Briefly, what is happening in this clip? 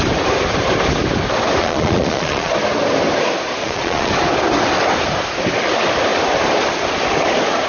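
Sea surf.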